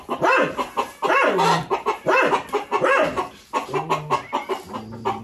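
A chicken clucking: four loud calls about a second apart, each rising and falling in pitch, followed by two short low tones.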